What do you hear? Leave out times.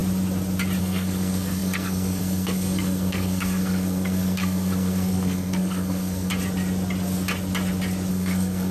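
Metal spatula scraping and clanking against a wok in quick, irregular strokes as noodles are stir-fried, with the food sizzling in the hot oil. A steady low hum runs underneath throughout.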